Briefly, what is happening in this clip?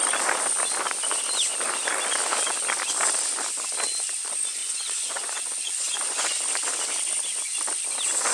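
Elephants shifting and stepping in grass and scrub.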